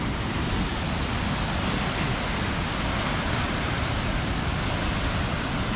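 Rough sea surging against a rocky shore, with wind on the microphone: a steady, loud rushing noise with a choppy low rumble.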